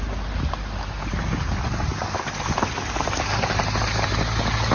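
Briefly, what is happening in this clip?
SUV driving along a snowy dirt track: tyres crackling and splashing through slush over a low, steady engine hum.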